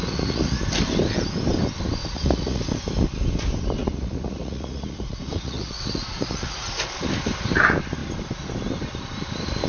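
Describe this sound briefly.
Electric RC short-course trucks racing on a dirt track: motor whine and tyre noise rise and fall over a loud, uneven low rumble.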